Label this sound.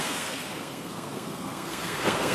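ocean waves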